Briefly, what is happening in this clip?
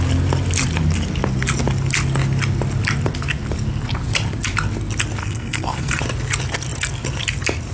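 Close-miked chewing of fried rice by two people eating, with wet mouth sounds and bites. Metal spoons click and scrape against ceramic plates throughout, a few of the clicks much louder.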